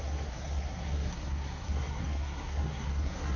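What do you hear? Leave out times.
Diesel semi-truck engine idling nearby: a steady low rumble that swells and dips, with a few light clicks over it.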